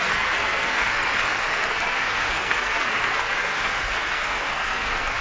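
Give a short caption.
Audience applauding steadily.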